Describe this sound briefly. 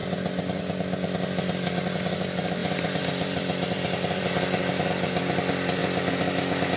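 Vintage Ski Zoom snowmobile's uncovered two-stroke engine, very loud, growing louder as the sled approaches. Its pitch slides down as it comes past.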